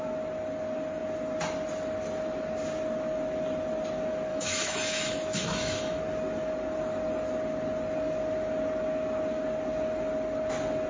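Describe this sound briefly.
Double-manipulator PVC blister sealing machine running.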